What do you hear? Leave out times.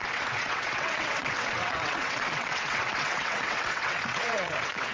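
Studio audience applauding steadily, greeting a contestant's winning answer in the game's final round.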